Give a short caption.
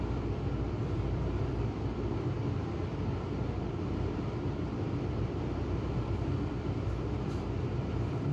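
Steady low machine hum and rumble of room equipment.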